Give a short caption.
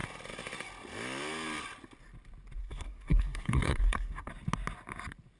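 A 250 cc two-stroke motocross bike engine revving up and down hard as it is ridden through deep sand.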